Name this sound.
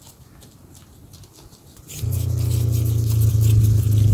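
engine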